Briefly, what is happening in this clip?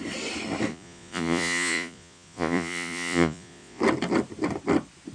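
3D-printed plastic robot chassis with TT gear motors being handled and shifted on a tabletop: a series of short rubbing and scraping sounds.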